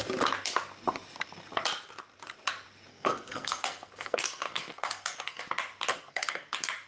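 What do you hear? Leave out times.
Dog crunching and chewing an empty plastic PET bottle.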